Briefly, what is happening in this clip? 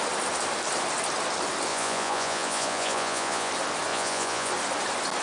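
Steady rain falling, an even hiss with scattered louder drops pattering across it.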